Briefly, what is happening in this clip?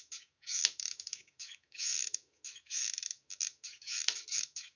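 Hot glue gun's trigger squeezed over and over.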